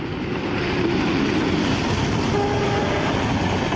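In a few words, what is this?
train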